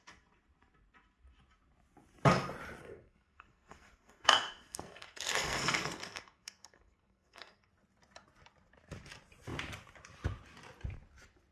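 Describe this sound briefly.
Baby cot parts being handled: several sharp knocks as panels and rails bump together or are set down.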